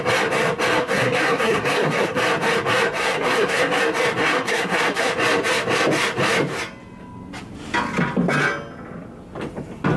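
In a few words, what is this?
hand saw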